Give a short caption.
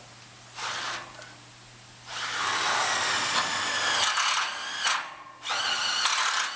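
A power drill running in three bursts.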